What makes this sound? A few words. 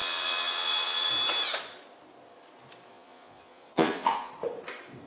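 electric screwdriver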